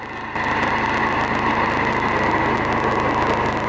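Honda Integra Type R exhaust idling steadily out of a blued titanium tip, a little louder from about half a second in.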